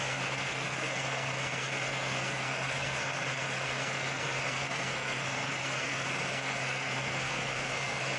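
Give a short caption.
Steady hissing roar of a gas torch flame heating a thermoelectric module.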